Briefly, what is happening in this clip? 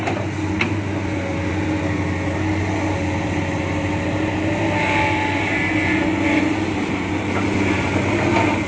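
Hydraulic excavator's diesel engine running steadily while it digs soil and loads it into a dump truck.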